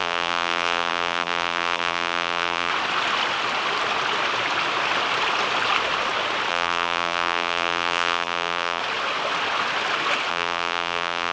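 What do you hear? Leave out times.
Shallow forest stream running steadily over rocks, with occasional splashes of hands scooping water.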